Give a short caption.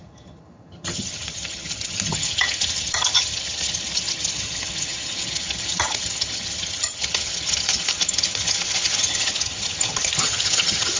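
Food sizzling in a hot frying pan.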